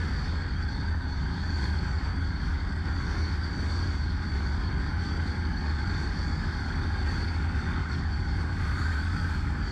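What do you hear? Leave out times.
Harley-Davidson FXDLS Low Rider S's Twin Cam V-twin engine running steadily under way at road speed.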